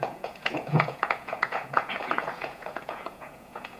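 Scattered hand clapping from a small audience, a quick irregular patter of claps that fades out over about three seconds.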